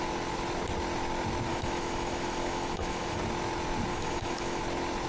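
About six faint, sharp computer mouse clicks, spread unevenly over several seconds, over a low steady electrical hum.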